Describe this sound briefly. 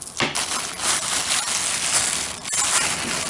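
Plastic bag crinkling and rustling as a sticky oat-and-date dough is pressed flat and cut through the plastic with a kitchen knife.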